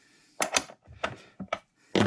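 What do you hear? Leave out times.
Combination wrench loosening the nut on the floor mounting bolt of a plastic RV toilet.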